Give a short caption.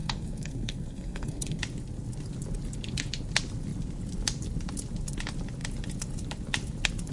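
Wood fire burning in a fireplace: logs crackling with frequent irregular sharp pops over a steady low rush of the flames.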